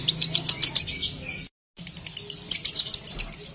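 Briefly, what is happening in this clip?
Male Fischer's lovebird singing in its breeding mood, in the fast stuttering 'konslet' style: long runs of rapid high chattering chirps broken by short pauses.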